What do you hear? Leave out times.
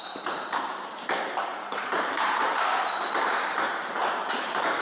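Table tennis ball clicking off bats and the table in rallies, a string of quick sharp knocks. Several brief high-pitched squeaks are heard among them.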